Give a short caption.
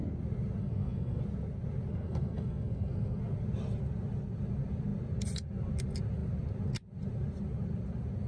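Steady, low airliner cabin noise inside a Boeing 787-9 in cruise.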